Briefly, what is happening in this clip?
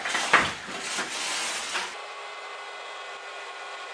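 Hand work on a flagstone floor: scraping and scrubbing against the stone, broken by sharp clinks and knocks.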